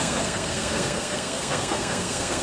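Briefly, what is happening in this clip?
A steam-hauled heritage passenger train running, a loud steady rumble of wheels on rails with clickety-clack.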